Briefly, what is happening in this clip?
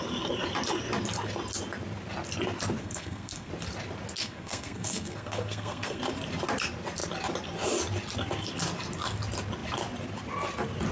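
Close-up chewing of hand-eaten rice and curry: soft wet mouth clicks and smacks.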